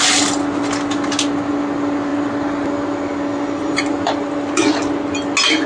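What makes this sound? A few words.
pasta stirring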